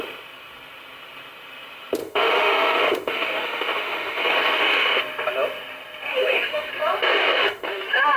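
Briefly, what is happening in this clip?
CB radio transmissions heard through the receiver's speaker: narrow, tinny bursts of garbled voices, each one switching on and off abruptly with silent gaps between them as the squelch closes.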